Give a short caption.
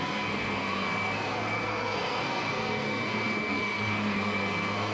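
Kirby upright vacuum cleaner running steadily on carpet: a loud rush of air with a steady high motor whine, the low hum swelling and easing as the head is pushed back and forth.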